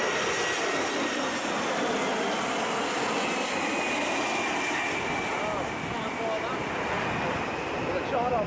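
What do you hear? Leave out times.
Boeing 767-300's twin turbofan engines passing low overhead on approach, gear down.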